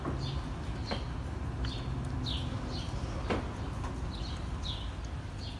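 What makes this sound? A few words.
sparrow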